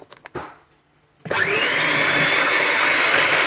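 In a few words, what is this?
hand mixer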